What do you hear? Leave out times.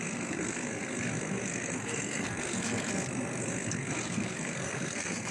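Bicycle being ridden.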